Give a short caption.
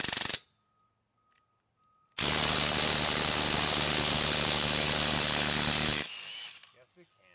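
DeWalt DCF850 cordless impact driver hammering on a lug nut in four runs.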